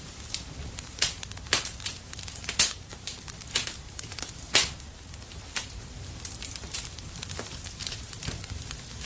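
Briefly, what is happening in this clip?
Wood fire crackling.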